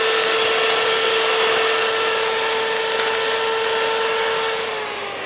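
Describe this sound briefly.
Electric hand mixer whisking egg whites into meringue, a steady motor whine with the beaters whirring in the bowl.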